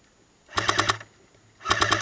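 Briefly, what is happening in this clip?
Airsoft M60 light machine gun firing four full-auto bursts: a fast, even rattle of shots over the hum of its motor.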